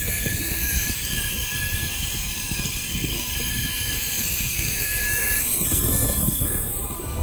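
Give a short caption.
Wind buffeting the microphone and a low rumble on a boat at sea.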